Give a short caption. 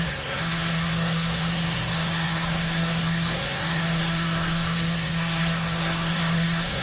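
Tormach 440 CNC milling machine running a contouring and facing program.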